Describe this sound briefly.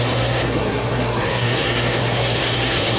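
Pneumatic drum sander running with a steady motor hum while a small wood piece is pressed against its abrasive sleeve. The rasping sanding hiss comes and goes in spells as the piece is pressed on and lifted off.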